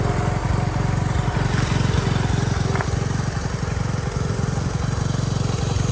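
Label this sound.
motorcycle engine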